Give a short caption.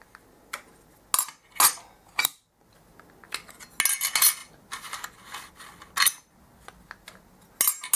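Steel and friction clutch plates from a BMW F650GS clutch clinking against each other and against the clutch basket as they are lifted off a stack one at a time and slid into the basket. The clinks come in irregular clusters with short pauses between them.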